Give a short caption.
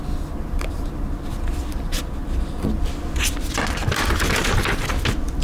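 Paper and washi tape being handled on a notebook.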